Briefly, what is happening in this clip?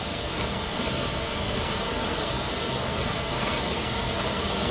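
Pink-noise test signal playing through the room's loudspeakers, a steady even hiss.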